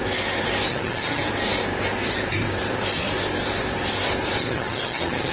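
A man breathing hard and fast through the nose and mouth, about two puffs a second, while doing burpee push-ups. There is a single thud about two seconds in, from his body or feet hitting the tiled floor.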